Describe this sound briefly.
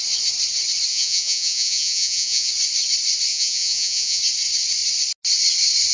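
Dense chorus of crickets, a steady high-pitched trilling.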